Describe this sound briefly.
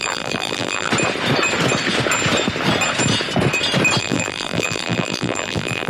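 Hoofbeats of a team of horses pulling a sleigh.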